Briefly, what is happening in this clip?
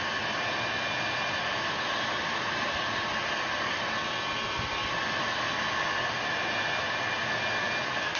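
Handheld electric heat gun running steadily, its fan blowing hot air.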